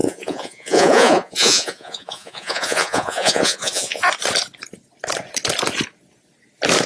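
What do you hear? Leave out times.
Handling noises: irregular rustles, clicks and crackles.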